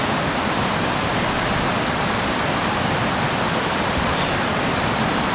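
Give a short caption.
Steady, even rushing noise with no breaks, and a faint high ticking repeating at an even pace above it.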